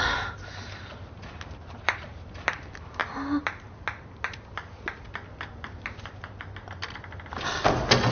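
A run of short, sharp clicks or taps, spaced irregularly and coming faster in the second half, over a low steady hum.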